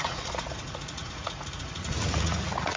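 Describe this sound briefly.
Objects crackling and crunching as a car's tyres roll over and crush them, in several short clips: scattered sharp cracks and pops.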